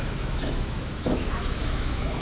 Traffic Sound, Sitting in the park, Near the traditional markets, Bird calls
Da’an District, Taipei City, Taiwan, July 2015